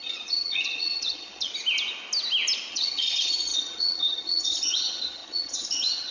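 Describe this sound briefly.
Small birds chirping and calling, with a few sharp clicks.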